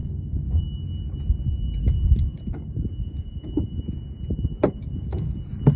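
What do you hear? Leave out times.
A sailboat's engine is started.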